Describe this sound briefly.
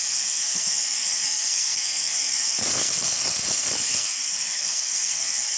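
Sawmill band saw running with a steady high hiss as its blade cuts through a raw log.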